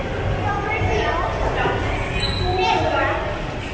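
Indistinct voices of people talking in a large, echoing metro station hall, over a low steady rumble.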